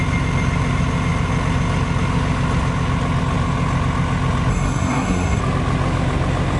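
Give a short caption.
Heavy diesel engine running steadily, its note shifting a couple of times.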